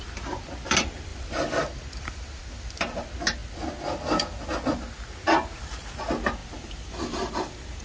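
Flat steel kebab skewers being turned on the metal rim of a charcoal grill: soft scraping and rubbing with scattered sharp metal clicks, the loudest about a second in and about five and a half seconds in.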